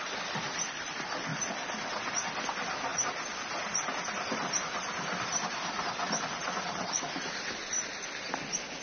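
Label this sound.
running water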